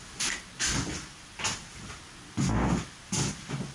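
Footsteps: a run of short, irregular knocks and scuffs, roughly half a second apart, the loudest nearly three seconds in.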